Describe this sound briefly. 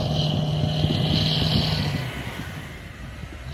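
A 4x4's engine held at high revs under load while driving through deep snow.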